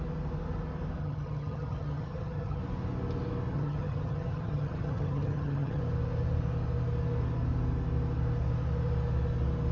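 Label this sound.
machine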